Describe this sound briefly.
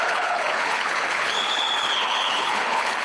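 Audience applauding and cheering a performer onto the stage, with a few shouts rising above the clapping.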